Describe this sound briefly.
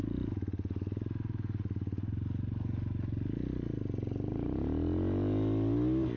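X-Pro Titan 250cc dirt bike's single-cylinder four-stroke engine running on a trail ride, mostly at a steady low pace.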